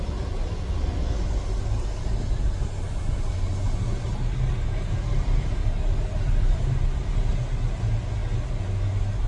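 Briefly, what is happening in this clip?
A car driving along, heard from inside the cabin: a steady low rumble of engine and road noise.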